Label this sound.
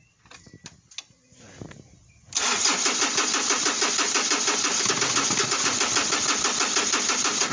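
engine cranking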